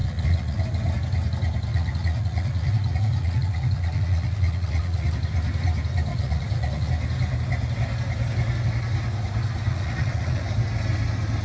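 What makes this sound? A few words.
car engine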